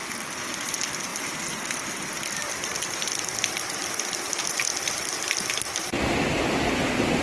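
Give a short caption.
Steady rain falling on pavement and buildings: an even hiss with many small drop ticks.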